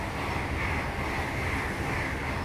Near the tunnel, birds call, Cicadas sound, High speed railway, The train passes through, Zoom H2n MS+XY
17 August 2017, ~09:00